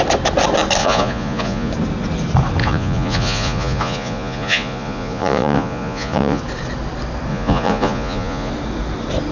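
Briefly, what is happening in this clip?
A small cardboard trading-card box being opened and a stack of cards taken out by hand.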